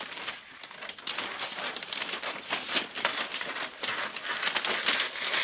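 Wrapping paper rustling and crinkling as it is handled and cut with scissors: a dense, irregular crackle of paper that gets louder about a second in.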